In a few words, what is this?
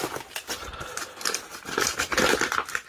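wrapping paper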